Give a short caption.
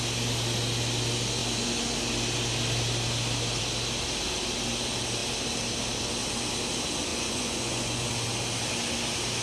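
Steady hiss and hum of industrial machinery running in a plastic sheet extrusion workshop.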